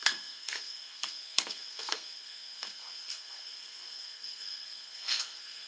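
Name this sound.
spoon and bowl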